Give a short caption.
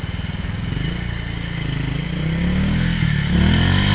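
Trials motorcycle engine being blipped in a run of short revs that rise and fall as the bike climbs over boulders, settling back to a low running note afterwards.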